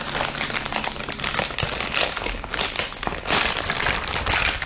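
A thin plastic packaging bag crinkling and rustling as the toy's plastic parts are handled inside it, with a sharper, louder crackle about three and a half seconds in.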